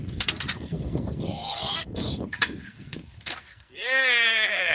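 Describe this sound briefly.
Skateboard wheels rumbling over concrete, broken by sharp clacks of the board's tail and deck hitting the ground as tricks are popped and landed.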